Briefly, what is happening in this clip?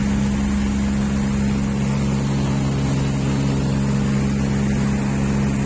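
Piston engine and propeller of a single-engine high-wing light aircraft at takeoff power, heard from inside the cabin: a loud, steady drone with a hum.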